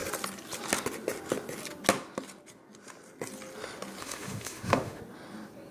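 A big spoon stirring thick homemade glue slime in a clear plastic bowl: scraping and squishing with a few sharp knocks of the spoon against the bowl.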